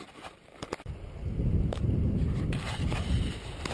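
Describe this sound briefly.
Scattered sharp clicks and scrapes.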